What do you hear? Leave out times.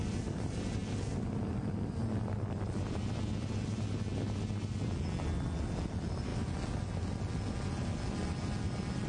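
Multirotor camera drone's propellers and motors running steadily, a loud, even, pitched hum over a rushing noise.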